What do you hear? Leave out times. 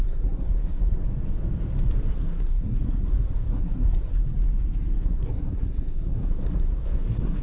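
Toyota Land Cruiser 300 GR Sport with its 3.3-litre twin-turbo diesel being driven: a steady low rumble of engine and tyres, with a few faint clicks.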